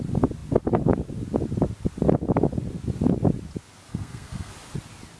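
Wind buffeting the microphone in irregular gusts, easing off about three and a half seconds in.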